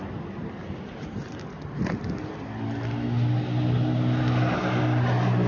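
A motor vehicle's engine running steadily nearby, faint at first and growing louder from about two and a half seconds in, with one brief knock about one and a half seconds in.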